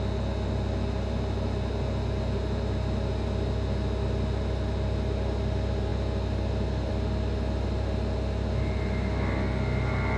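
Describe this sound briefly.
Grawostar CNC Master engraving machine milling an aluminium plate: a steady machine hum with several steady tones.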